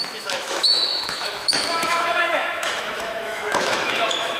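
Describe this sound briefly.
Futsal being played on a wooden sports-hall floor.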